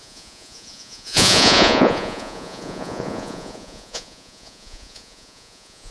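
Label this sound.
firecracker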